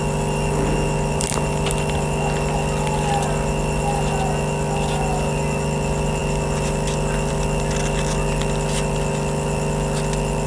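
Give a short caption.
Steady electrical-sounding hum of several fixed tones.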